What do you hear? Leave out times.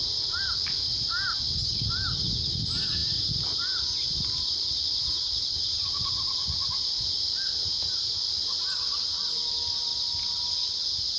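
Outdoor rural ambience: a steady, high insect chorus throughout.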